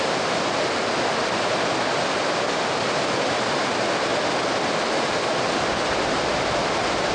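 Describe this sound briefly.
Steady rush of a rocky river's rapids. The approaching KiHa 183 diesel express grows slowly louder beneath it.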